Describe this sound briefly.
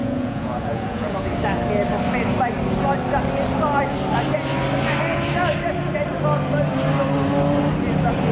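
BMW 3 Series race cars' engines running hard on track, several overlapping engine notes rising and falling as the cars accelerate, brake and pass through the corners.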